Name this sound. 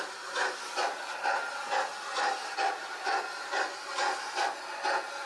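steam locomotive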